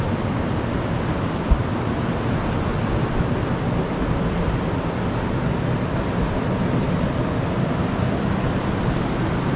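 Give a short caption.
Steady rush of a large, fast-flowing river.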